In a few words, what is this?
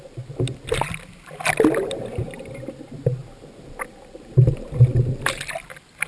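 water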